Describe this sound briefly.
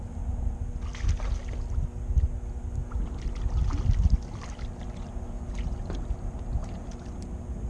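Wind rumbling on the microphone over lapping water.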